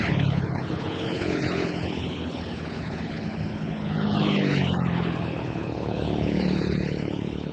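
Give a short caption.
Motorcycles and scooters passing close by one after another, each engine note rising and falling in pitch as it goes past.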